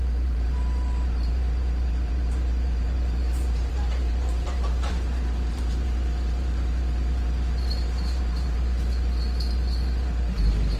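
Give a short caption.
Engine drone of a VDL SB200 single-deck bus heard inside the passenger saloon.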